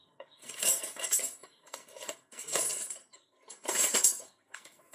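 Metal spanners and hand tools clinking and rattling in about four short bursts, as a 19 mm spanner is fetched.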